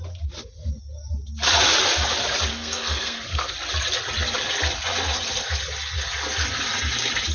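Water poured from a plastic bucket into a large metal cooking pot (sufuria), a steady splashing pour that starts suddenly about one and a half seconds in and keeps going.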